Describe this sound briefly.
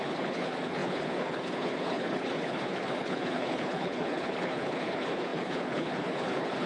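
Loud, steady roar of a fire engine's diesel engine and pump running at high revs to supply hose lines at a house fire, with a constant low hum.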